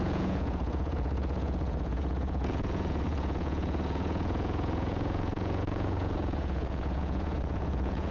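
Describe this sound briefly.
A custom Yamaha Scorpio's single-cylinder four-stroke engine running steadily as the motorcycle is ridden.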